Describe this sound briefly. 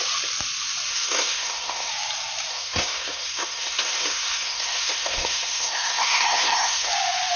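Fried tofu, oyster mushrooms and garlic chives sizzling in oil in a wok, stirred and tossed with a metal spatula that scrapes along the pan.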